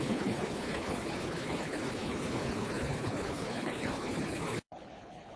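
Floodwater torrent rushing down a street, a loud, steady rush of water. About four and a half seconds in it cuts abruptly to a quieter rush of water flowing along a pavement.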